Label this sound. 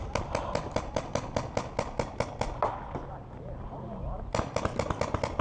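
paintball gun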